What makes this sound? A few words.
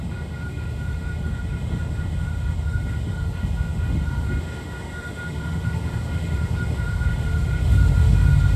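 crossing bell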